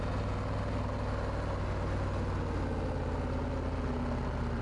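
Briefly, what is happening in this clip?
Diesel engine of a red International Harvester farm tractor working under heavy load as it pulls a weight-transfer sled.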